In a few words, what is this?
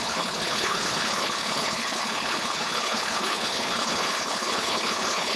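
diesel engine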